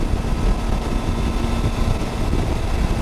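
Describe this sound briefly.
Triumph Tiger 800 motorcycle's three-cylinder engine running steadily at road speed, under heavy wind rumble on the microphone.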